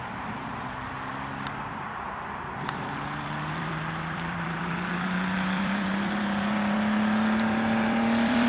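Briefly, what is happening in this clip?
Fordson Dexta tractor with a Ford Granada V6 engine accelerating toward the listener.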